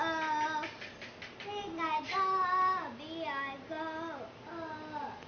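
A young girl singing alone with no accompaniment: short phrases that slide up and down between notes, ending on a long held note.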